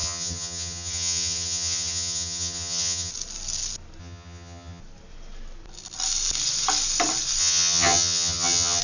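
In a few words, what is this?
frying pan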